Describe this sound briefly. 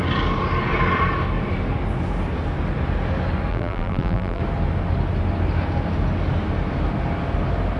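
Steady low engine rumble from the cargo ship and the tug working alongside it.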